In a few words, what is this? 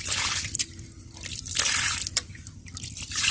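water splashing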